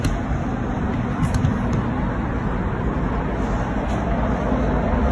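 Steady low rumble of distant city road traffic, with a couple of faint clicks.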